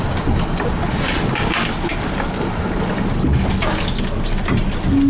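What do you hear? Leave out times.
Kitchen handling sounds: scattered clicks and knocks of pans and utensils being moved, over a low steady hum.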